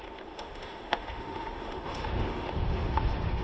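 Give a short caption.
Mountain bike ridden along a dirt trail, heard through a GoPro: a rough rumbling and rattling with scattered sharp knocks.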